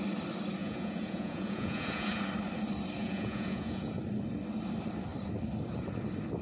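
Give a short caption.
Twin Pratt & Whitney PT6A turboprop engines of an N219 aircraft running on the ground: a steady high turbine whine over a low propeller drone.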